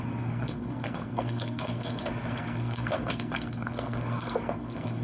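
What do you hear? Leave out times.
Hands opening a mailed package, with irregular clicks, taps and crinkling of paper and plastic packaging.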